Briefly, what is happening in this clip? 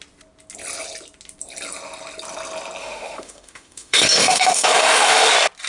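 Glass and ice sounds of a drink being made in a stemmed wine glass.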